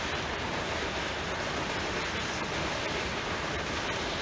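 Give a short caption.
Freight train hauled by a three-section 3ES4K electric locomotive passing close by.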